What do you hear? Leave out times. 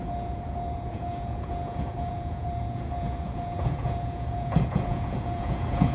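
Sotetsu 8000-series electric train passing close by.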